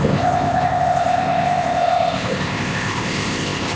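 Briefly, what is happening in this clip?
Engines of several spectator-class stock cars running hard around the oval, a continuous mixed engine noise.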